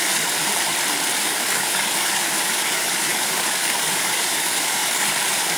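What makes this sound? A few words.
stream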